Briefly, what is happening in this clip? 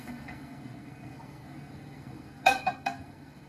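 Dishes and utensils clinking and knocking now and then over a steady low hum.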